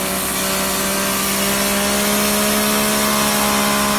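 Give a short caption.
Compressed air hissing from a blow gun against a fidget spinner, spinning it up.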